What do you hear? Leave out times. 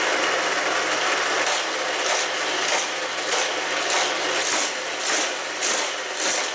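Two motorized Hot Wheels Criss Cross Crash track sets running at once: their battery-driven booster wheels whir steadily while die-cast cars clatter through the plastic track loops, with rapid clicks and rattles throughout.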